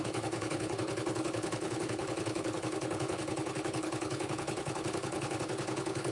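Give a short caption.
CNY portable computerized embroidery machine stitching a design.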